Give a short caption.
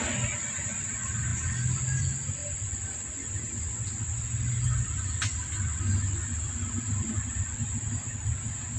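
A steady high-pitched insect trill.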